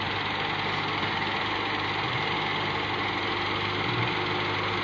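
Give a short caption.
Diesel engines of a wheeled excavator and a farm tractor running steadily at a constant speed, with a steady low hum while the excavator loads soil.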